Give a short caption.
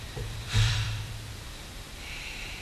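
Short, forceful breaths of a karate practitioner working through a kata, a few quick airy exhalations.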